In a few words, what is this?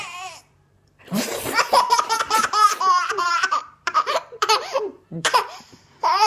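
baby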